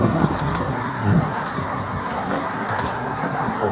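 Open-air ambience with a pigeon cooing in soft low hoots over a steady background hiss, with faint short high chirps.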